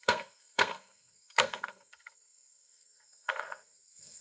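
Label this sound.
wood knocking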